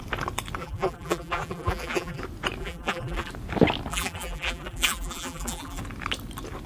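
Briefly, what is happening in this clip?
Close-miked eating: biting into and chewing pizza crust and crispy breaded pieces, a dense run of sharp crunches and wet mouth clicks.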